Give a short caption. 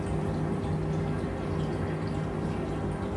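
Reef aquarium's water circulation: steady trickling and dripping of water, with a steady low hum underneath.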